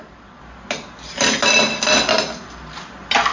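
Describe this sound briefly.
Dishes and cutlery clinking and clattering in four or five short bursts, some strikes leaving a brief ringing tone.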